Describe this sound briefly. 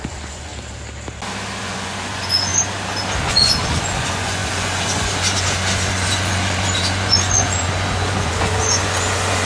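Heavy diesel engine of earthmoving equipment running steadily under load.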